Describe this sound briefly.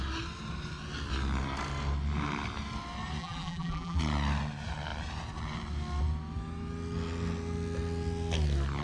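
SAB Kraken 580 electric RC helicopter flying overhead: the whine of its motor and rotor blades sweeps up and down in pitch again and again as it manoeuvres and passes, swelling louder several times.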